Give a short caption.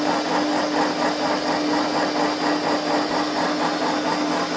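Small electric animal-feed pellet mill running under load, pressing feed into pellets that spill from its discharge chute. A steady motor hum with dense, even mechanical noise over it.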